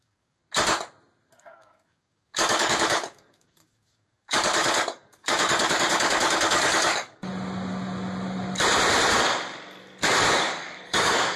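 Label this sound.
submachine gun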